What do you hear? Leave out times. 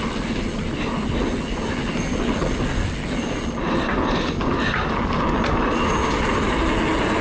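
Mountain bike riding along a dirt trail: knobby tyres rolling on dirt, and the chain and frame rattling over bumps, in a steady clatter with wind rumbling on the helmet or bike camera's microphone.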